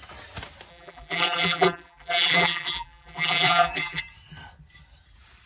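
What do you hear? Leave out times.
Sheet-metal tent wood stove being set up: irregular bursts of metal clanking, scraping and clinking as the stove, a metal heat shield and stovepipe sections are handled and fitted together.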